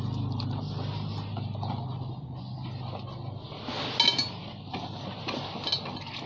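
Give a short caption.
Rubber inner tube being worked by hand into a scooter's rear tyre: rubbing and small knocks.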